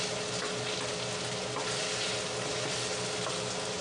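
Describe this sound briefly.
Beef and diced onion sizzling steadily in a frying pan.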